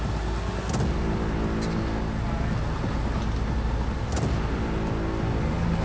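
Engine of an off-road 4x4 truck running steadily, with three sharp knocks.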